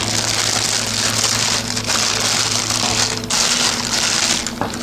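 Clear plastic packaging bag crinkling and rustling as a radiator is pulled out of it and unwrapped, easing off near the end.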